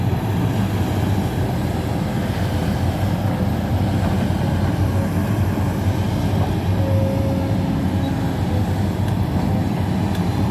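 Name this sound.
excavator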